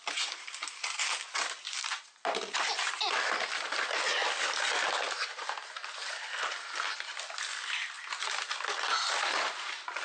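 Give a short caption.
Cardboard box being pulled apart and torn open by hand.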